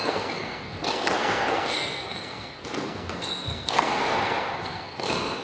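Squash rally: the ball hitting rackets and the court walls about every second, each hit echoing, with sneakers squeaking on the wooden court floor in short high squeals between hits.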